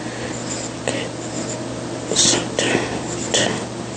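Pencil scratching on paper in a few short, faint strokes, the longest about two and a half seconds in, over a low steady hum.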